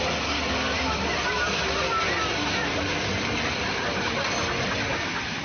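A dragon-themed kiddie roller coaster train running on its track, a steady low rumble that dies away near the end as the ride comes to a stop.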